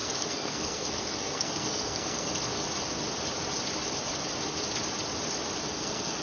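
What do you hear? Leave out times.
Steady heavy rain falling in a severe storm, an unbroken hiss that holds the same level throughout.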